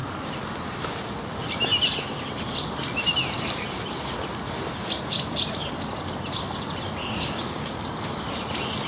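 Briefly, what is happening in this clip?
Small songbirds chirping and singing on and off, with short calls and trills, over a steady background rush.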